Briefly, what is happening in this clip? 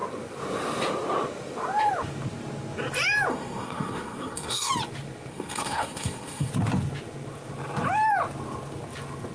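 A young black-and-white kitten mewing.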